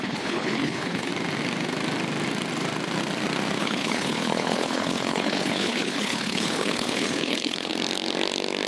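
Several racing kart engines running together as a pack goes by, a steady buzzing drone with a few engine notes overlapping.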